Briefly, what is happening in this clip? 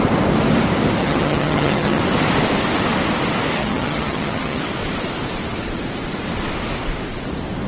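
Ocean surf: waves breaking and washing in.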